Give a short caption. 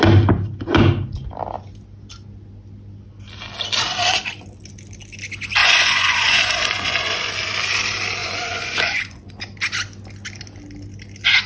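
Scrapes, taps and clicks of slime-making materials being handled.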